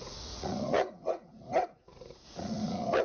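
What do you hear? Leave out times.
An American bulldog barks repeatedly in clusters of one to three loud barks, with low growling in the gaps between them.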